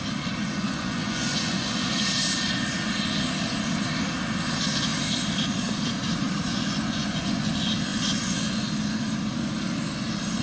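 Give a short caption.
Eurocopter AS365 N3+ Dauphin twin-turbine helicopter running on the ground with its main rotor turning: a steady turbine whine over the rotor and engine noise.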